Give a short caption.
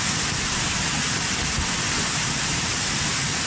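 Steady rushing of a small waterfall cascading down bare rock into a pool, with rain falling, and a few faint ticks.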